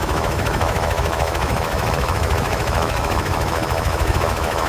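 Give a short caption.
Helicopter turbine and main rotor running loud and steady as the machine settles onto the snow and keeps running on the ground, with a steady high whine above the rotor noise.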